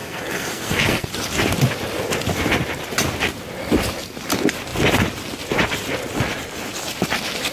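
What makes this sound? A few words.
footsteps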